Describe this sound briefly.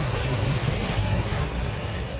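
Airbus A320's jet engines running at idle as the airliner rolls onto its stand.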